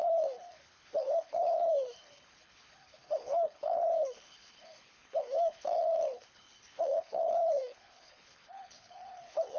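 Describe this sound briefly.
Spotted dove (tekukur) cooing over and over.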